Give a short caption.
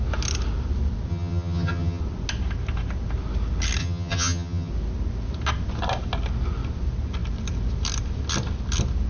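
Scattered sharp clicks and light taps from parts being fitted by hand on top of an engine during reassembly, coming irregularly with a few quick runs of clicks, over a low steady hum.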